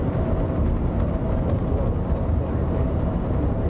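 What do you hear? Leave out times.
Cab noise of a coach bus at highway speed: a steady, loud rumble of engine and tyres on the road, with a constant whine running through it.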